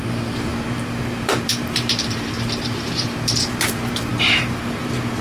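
Plastic water bottle being opened and chugged: sharp clicks and crinkles of the cap and bottle, with a short gush near the end, over a steady low mechanical hum.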